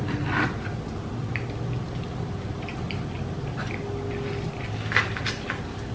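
Wooden chopsticks stirring and lifting instant black-bean-sauce noodles in a bowl: scattered soft clicks and scrapes, with a small cluster about two-thirds of the way through, over a steady low hum.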